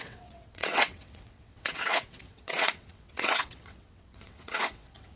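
Metal pipe reamer's blades scraping the carbon cake out of a briar pipe bowl: six short scraping turns, about a second apart.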